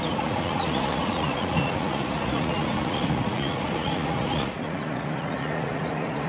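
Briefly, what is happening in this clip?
Birds chirping over a steady outdoor rumble.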